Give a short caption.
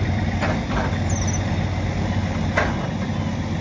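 Semi truck's diesel engine idling steadily.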